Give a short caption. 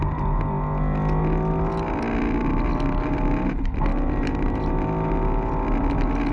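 Hot hatchback's engine heard from inside the cabin under hard driving, the pitch climbing steadily and dropping sharply at each gear change several times, over tyre and wind noise.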